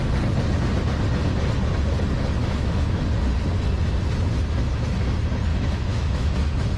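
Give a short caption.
Freight train of gondola cars rolling past close by: a steady low rumble with a constant run of wheel clicks over the rails.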